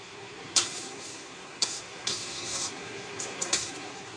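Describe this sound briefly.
A metal spatula scraping and clinking against a steel wok as fusilli is tossed in a cream sauce with prawns and squid.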